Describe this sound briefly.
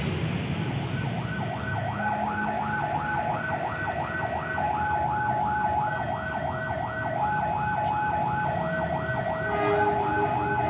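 Railway level-crossing warning alarm sounding for an approaching train.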